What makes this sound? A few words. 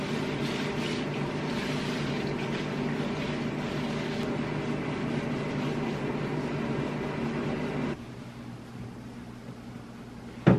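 bathtub water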